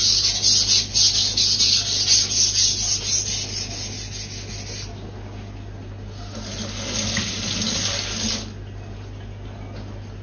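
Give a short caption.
A chef knife's steel edge stroked quickly back and forth on a 2000-grit Naniwa Aotoshi whetstone under light pressure.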